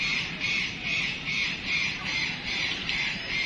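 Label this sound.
bird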